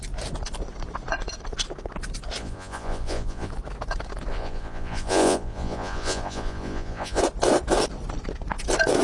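Close-miked wet chewing of black bean sauce noodles, a dense run of small mouth clicks, broken by several louder short slurps in the second half.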